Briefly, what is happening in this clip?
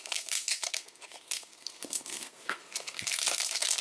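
Thin clear plastic wrapper crinkling and crackling as a capsule-toy figure is unwrapped by hand.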